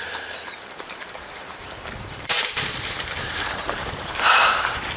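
Umarex AirSaber pre-charged air rifle firing an arrow: one sharp crack about two and a half seconds in. A shorter, softer burst of noise follows about two seconds later.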